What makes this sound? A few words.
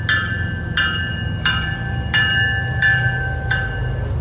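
passenger train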